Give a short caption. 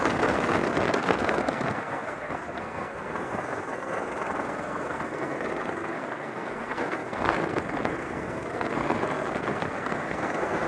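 Kart engine running at racing speed, rising and falling in pitch as the kart accelerates out of corners and slows into them, under a loud rush of wind and road noise.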